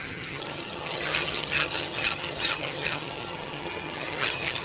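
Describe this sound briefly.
Hands rubbing and scraping small river fish against a wet rock to strip off the scales, a run of short scraping strokes in two spells, over the steady wash of river water.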